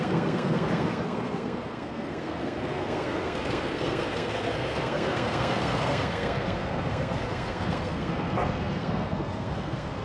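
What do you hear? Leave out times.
The Tornado, a wooden roller coaster, with its train rumbling and clattering along the wooden track.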